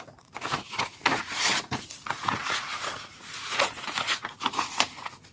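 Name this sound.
paper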